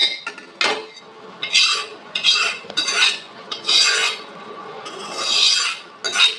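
Steel spoon scraping tempering out of a steel kadai (wok) into a soup pot. About ten uneven metal-on-metal scrapes with clinks of the spoon against the pan.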